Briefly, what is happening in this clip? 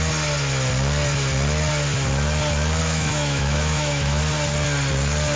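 Honda XRM motorcycle's single-cylinder four-stroke engine idling through a loud aftermarket exhaust pipe. Its pitch rises and falls in a steady, regular waver.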